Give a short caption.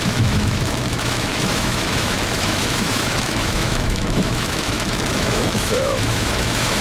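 Heavy rain drumming on a moving car's roof and windshield, with tyre and road rumble from the wet highway underneath, heard from inside the car.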